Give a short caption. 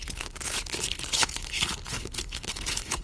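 A foil wrapper on a pack of football trading cards being torn open and crinkled.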